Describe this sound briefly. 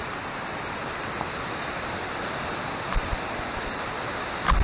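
River in full spring runoff rushing through a rock canyon.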